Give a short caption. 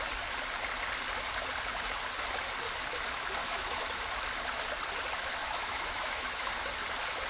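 Creek waterfall: water pouring and splashing in a steady, unbroken rush.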